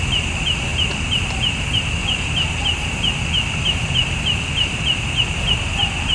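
A high chirp repeating evenly, about three a second, each chirp sliding slightly down in pitch, over a steady low rumble.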